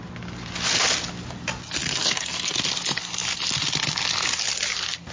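Paper receipts and napkins being handled and crumpled. There is a loud rustle about half a second in, then a run of quick crinkles.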